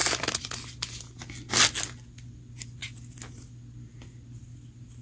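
Foil wrapper of a trading card pack crinkling and tearing as the cards are pulled out, for about two and a half seconds, then a few faint clicks of the cards being handled.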